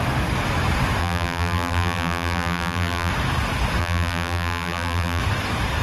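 Steady splashing of a fountain's bubbling water jet falling into a shallow pool, over a steady low rumble.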